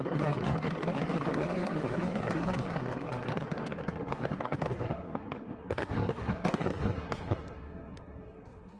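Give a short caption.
Daytime aerial firework shells bursting in a dense, rapid barrage of bangs that run together.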